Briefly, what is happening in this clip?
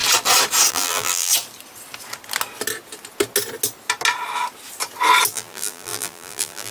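Old foam and tape being scraped out of a knitting machine's metal sponge bar with a small blade.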